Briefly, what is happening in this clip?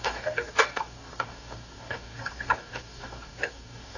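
Irregular light clicks and taps of hand tools and small parts being handled inside an amplifier chassis during repair, a few sharper than the rest, over a steady low hum.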